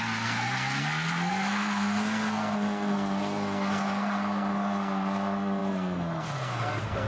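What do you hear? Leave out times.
Nissan S14 drifting.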